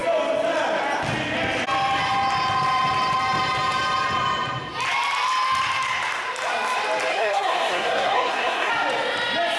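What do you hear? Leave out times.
A basketball bouncing on a gymnasium's hardwood floor during live play, with players' and spectators' voices throughout.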